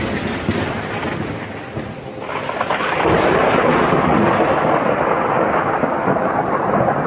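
Thunder rumbling over steady rain. The rumble fades during the first couple of seconds, then a new thunderclap comes in suddenly about three seconds in and rolls on.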